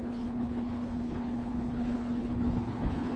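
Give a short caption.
A steady mechanical hum at one constant pitch, with a few faint clicks and scrapes as a screw jack under a truck axle is wound down by its T-handle.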